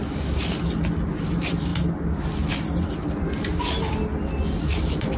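Hands kneading crumbly fresh paneer on a steel plate: soft squishing and rubbing, with a sharp click against the plate about one and a half seconds in and another near the end.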